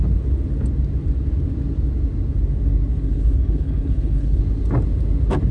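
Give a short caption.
Inside a moving car on a wet road: a steady low rumble of tyres and engine.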